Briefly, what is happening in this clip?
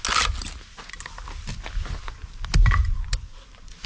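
Axe splitting firewood on a stump chopping block: several sharp wooden chops and thunks.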